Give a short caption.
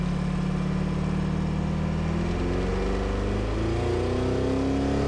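DeltaHawk DHK180 V4 two-stroke diesel aircraft engine running in a Cirrus SR20 during taxi.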